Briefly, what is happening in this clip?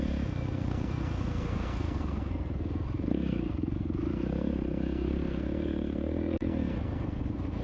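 Dirt bike engine heard from on board while being ridden.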